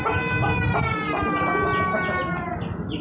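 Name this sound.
animal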